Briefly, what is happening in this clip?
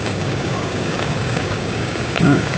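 Bacon sizzling in a frying pan over a gas camping stove, a steady hiss with a couple of sharp pops of spitting fat.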